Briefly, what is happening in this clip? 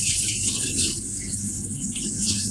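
Cabbage omelette frying in oil in a non-stick pan, sizzling steadily with scattered crackles and pops.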